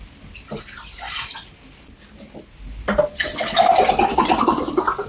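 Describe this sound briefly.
Water poured from a plastic bottle into a glass, the sound of the stream rising in pitch as the glass fills.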